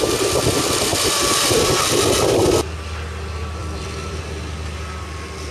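Wind buffeting the camera microphone of a rider speeding down a long zipline, a rough fluttering rush that grows louder. About three seconds in it cuts off suddenly to a faint, steady low hum.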